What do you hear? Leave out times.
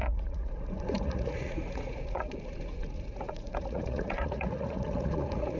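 Underwater sound from a scuba dive.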